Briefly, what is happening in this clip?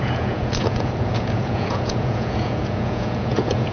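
Nylon zip tie being wrapped and threaded around a bundle of wiring harness wires: scattered small clicks and scrapes of plastic and wire handling, over a steady low hum.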